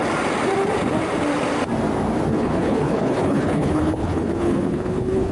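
City traffic and the tour bus's own running noise heard from its open upper deck: a steady rumble and hiss, with an engine tone rising slowly through the middle. An abrupt change in the sound about one and a half seconds in.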